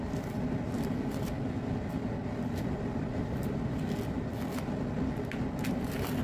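Mandarin orange peel tearing and crackling as it is pulled off by hand, in scattered soft crackles with a cluster of sharper ones a little past halfway, over a steady low hum.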